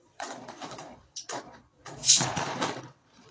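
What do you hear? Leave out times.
Beyblade Burst tops being launched into a plastic stadium.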